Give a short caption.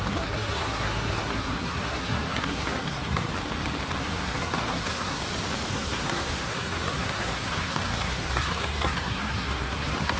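Steady rain falling on a city street, with car traffic passing on the wet road.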